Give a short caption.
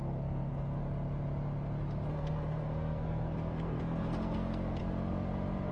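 Honda FourTrax Foreman ATV engine running under way on a dirt trail.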